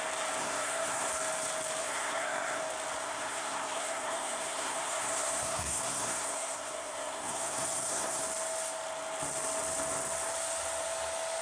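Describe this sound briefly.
Dyson vacuum cleaner running with its hose attachment: a steady motor whine and suction hiss, broken now and then by short rattling bursts as crunchy debris is sucked up through the hose.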